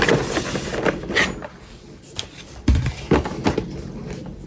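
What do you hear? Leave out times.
Packaging being handled: sharp clicks and knocks of small glass whisky miniatures set into a plastic tray, and scraping and rustling of stiff cardboard panels as the gift box is folded shut.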